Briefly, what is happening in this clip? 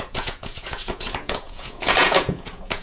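Tarot cards being hand-shuffled overhand: a quick, continuous run of soft card taps and slides.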